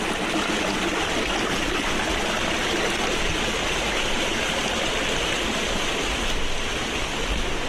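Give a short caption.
Shallow rocky forest stream running over small cascades and riffles: a steady rush and babble of water.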